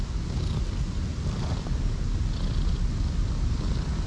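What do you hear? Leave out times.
A cream-coloured cat purring as its head is stroked: a steady low rumble.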